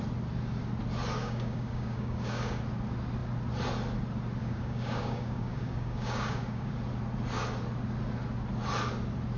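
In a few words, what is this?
breathing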